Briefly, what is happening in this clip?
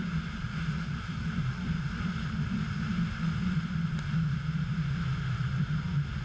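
Tour speedboat running through rough white water: a steady engine drone mixed with the rush of churning water and spray.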